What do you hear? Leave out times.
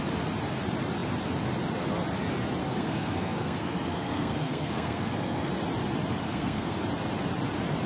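Water rushing out of a dam spillway, a loud, steady roar of churning tailwater that doesn't change.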